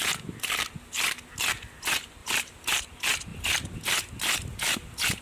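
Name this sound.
fish scaler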